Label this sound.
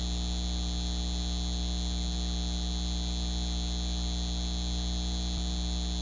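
mains hum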